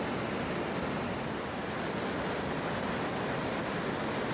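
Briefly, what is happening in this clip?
Steady rushing of water and rain: an even hiss of river flow and falling rain, dipping slightly a few times.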